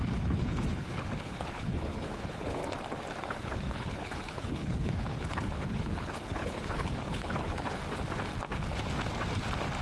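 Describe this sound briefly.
Wind buffeting a vehicle-mounted microphone over the rumble of tyres on a dry dirt and gravel track, with scattered small clicks of grit and stones, as an off-road vehicle drives along towing a trailer.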